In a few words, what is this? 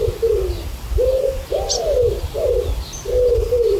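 pigeon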